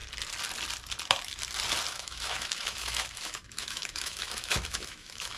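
Clear plastic packaging bag crinkling as it is handled and pulled open by hand, with two sharp clicks.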